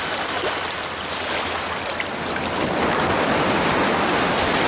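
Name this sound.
ocean waves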